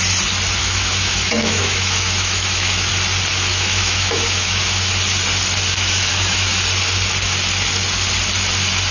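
Small kachki fish sizzling as they fry in oil in a non-stick pan, with a sharp tap about one and a half seconds in and two lighter taps later while they are stirred.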